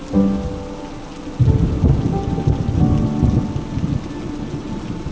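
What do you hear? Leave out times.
Heavy rain falling steadily.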